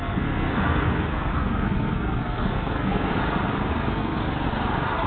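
Steady traffic and engine noise inside a car moving at walking pace in city traffic, picked up by a dashcam's built-in microphone.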